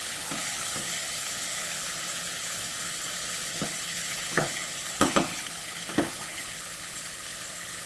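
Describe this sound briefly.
Diced chicken breast sizzling steadily as it fries in a saucepan, with a spatula stirring it and clicking against the pan now and then.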